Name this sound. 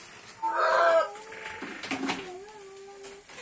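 rooster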